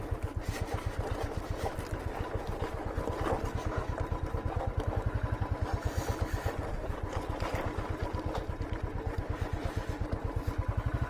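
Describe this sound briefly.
Royal Enfield Classic 350's air-cooled single-cylinder engine running steadily as the motorcycle is ridden over loose river stones, with occasional knocks and clatter from the rough ground.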